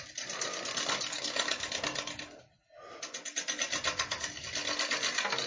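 Gouge roughing a spinning, recently harvested cedar natural-edge bowl blank on a wood lathe: a fast, even rhythm of hits under the cutting hiss, the interrupted cut of a blank that is still out of round with bark on its edge. The cut stops briefly about two and a half seconds in, then resumes.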